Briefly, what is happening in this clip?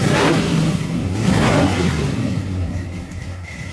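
Supercharged 355 cubic-inch Chevrolet small-block V8 with a 6-71 blower, heard at the tailpipes, idling between quick throttle blips.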